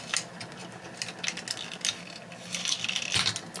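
Small plastic clicks and taps from the hinged leg panels of a Takara Tomy MP-47 Hound Transformers figure being opened by hand. The clicks are scattered at first, then bunch together near the end with one sharper click.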